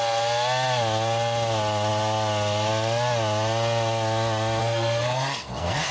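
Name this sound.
chainsaw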